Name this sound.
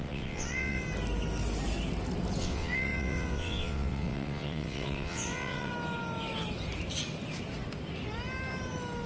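cat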